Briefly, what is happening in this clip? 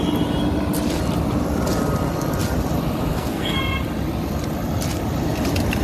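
Diesel engine of a JCB backhoe loader running steadily while its backhoe arm works, with a few sharp knocks over the engine noise.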